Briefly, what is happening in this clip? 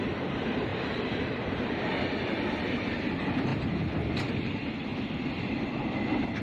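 Freight train led by two E200-series electric locomotives passing through a station at speed. The rumble of locomotives and wagons builds as it approaches and is loudest while it passes, with wheels clattering over the rails.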